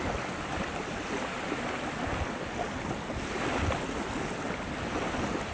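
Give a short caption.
Small wind-driven river waves lapping and washing onto a sandy shore, a steady wash of water.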